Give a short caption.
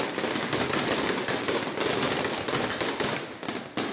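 Aerial fireworks display.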